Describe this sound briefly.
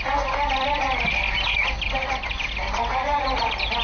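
Yellow-eyed babblers calling.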